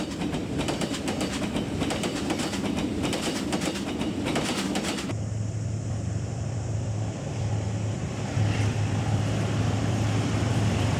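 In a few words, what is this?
passenger train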